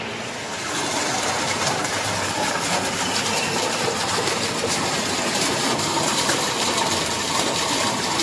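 Small garden fountain: water spilling into a pond with a steady splashing that comes up about half a second in.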